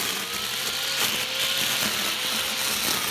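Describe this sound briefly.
Homemade electric grass trimmer spinning a nylon cutting line through grass: a steady motor whine that wavers and dips in pitch as it bites into the grass, over a hissing swish of cut grass.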